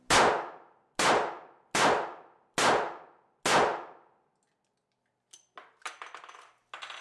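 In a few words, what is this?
revolver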